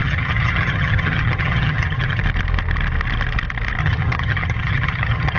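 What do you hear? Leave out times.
Dual-sport motorcycle engine running under way on a dirt road.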